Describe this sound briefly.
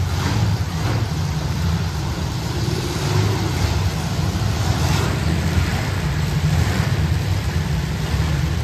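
Engines of a pack of bone stock demolition derby cars running and revving together.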